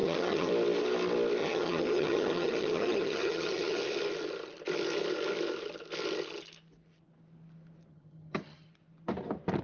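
Cordless power tool on a long extension running steadily for about seven seconds, with a short break about five seconds in, unscrewing the battery hold-down strap bolt. After it stops, a few sharp metal clicks and knocks.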